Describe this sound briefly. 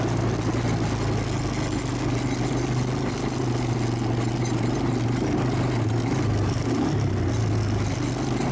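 2000 Honda Recon 250 ATV's single-cylinder four-stroke engine running steadily as the quad is ridden, its note changing a few times with the throttle.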